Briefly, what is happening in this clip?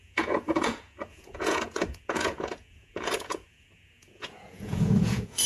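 Lincoln Town Car door being opened and shut over and over.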